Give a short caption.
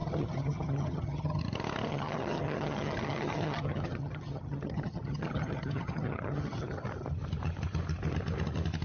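Motorcycle engine running steadily under way, with wind rushing over the microphone and gusting louder a few times.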